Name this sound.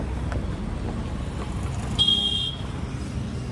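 traffic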